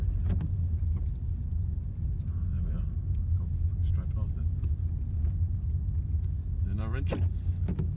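Car driving slowly along a narrow lane, heard from inside the cabin: a steady low rumble of engine and tyres, with a few light clicks and rattles.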